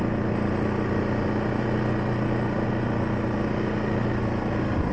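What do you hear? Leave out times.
ATV engine running steadily as the four-wheeler is ridden along a woodland trail.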